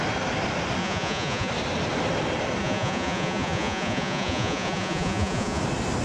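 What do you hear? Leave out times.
Airbus A380 jet engines running steadily as the airliner taxis.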